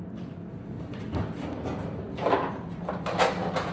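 A few short knocks and scrapes of kitchen things being handled on the counter, starting about one and a half seconds in.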